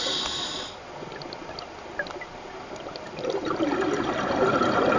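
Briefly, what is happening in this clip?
Scuba diver breathing through a regulator underwater, heard through the camera's underwater housing.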